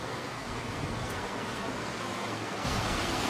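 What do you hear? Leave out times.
Off-road SUV driving a rough dirt trail, a steady low hum under road noise.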